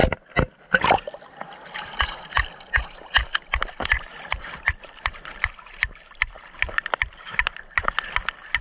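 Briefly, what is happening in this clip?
Muffled underwater sound of a diver.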